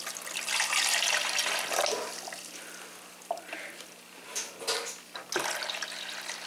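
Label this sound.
pouring liquid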